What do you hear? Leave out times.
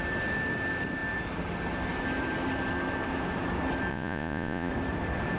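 A 2TE116 twin-section diesel locomotive approaches and passes close by, its diesel engines running. A steady high whine carries through, and the freight train's wagons and tank cars follow, rolling over the rails.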